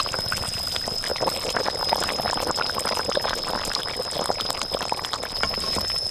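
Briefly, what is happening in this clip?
A pot of pork ribs braising at a boil, the liquid bubbling steadily, with a metal ladle clinking against the pot a few times as the bubbling begins.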